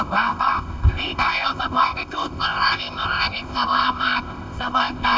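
High-pitched voices in quick, pitched phrases, with no clear words, over a steady low rumble of wind on the microphone of a moving bicycle.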